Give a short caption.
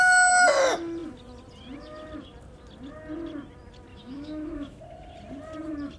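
Roosters crowing.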